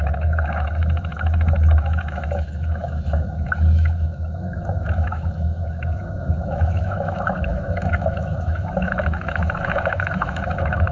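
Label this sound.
water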